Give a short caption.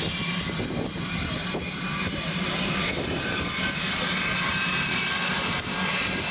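English Electric Lightning's Rolls-Royce Avon turbojets running up after a scramble start.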